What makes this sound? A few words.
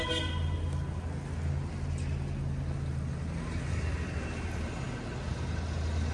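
traffic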